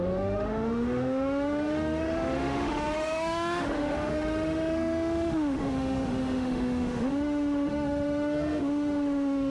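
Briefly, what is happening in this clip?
Kawasaki Z900 inline-four engine through an aftermarket performance exhaust, pulling away under acceleration.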